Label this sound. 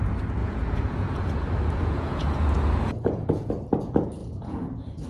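street noise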